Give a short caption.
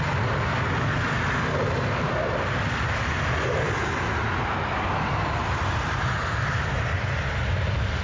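Airbus A320 jet engines during the landing rollout: a loud, steady roar as the airliner decelerates on the runway.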